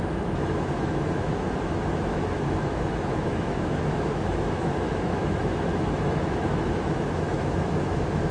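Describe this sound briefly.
Steady cabin noise of a Boeing 717 climbing or cruising above the clouds: the rush of air past the fuselage and the drone of its tail-mounted jet engines, low and even throughout.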